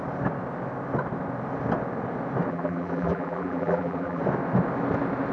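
Hyundai crawler excavator's diesel engine running steadily under working load, with irregular short knocks and clanks from the bucket and arm as it scrapes and spreads soil.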